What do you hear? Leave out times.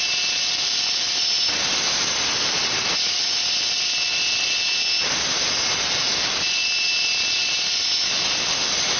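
Belt grinder running with a knife blade of 52100 carbon steel pressed against the belt over the flat platen in repeated passes. It gives a steady hiss and whine.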